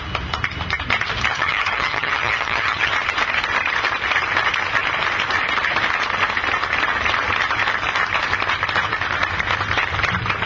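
Audience applauding, a dense steady clapping that stops suddenly near the end.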